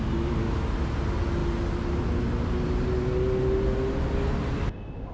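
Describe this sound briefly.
Steady low rumble of a motor vehicle on the move.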